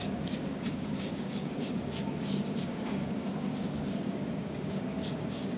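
Bristle paintbrush stroking Aquaproof waterproof coating onto a cosplay armor piece, a series of short, irregular scratchy brush strokes.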